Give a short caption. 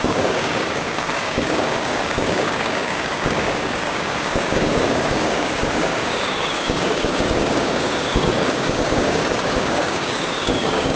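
Dense, continuous crackling and banging of aerial fireworks and firecrackers, many bursts overlapping.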